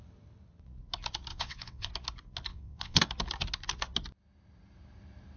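A quick run of sharp clicks, like typing, for about three seconds, then cut off suddenly.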